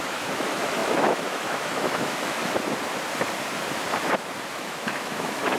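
Strong gusting wind buffeting the microphone over the rush of choppy surf, easing briefly a little after four seconds in.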